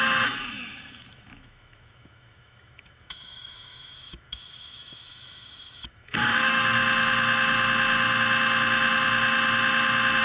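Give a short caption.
Underwater diver propulsion scooter's electric motor whining steadily through the GoPro housing, switched on and off.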